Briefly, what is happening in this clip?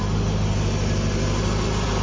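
Koenigsegg CCX's 4.7-litre V8 idling steadily.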